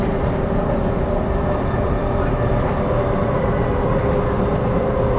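Transperth Bombardier B-series electric multiple unit running along the line, heard from inside the carriage: a steady rumble of wheels on rail with a steady motor whine.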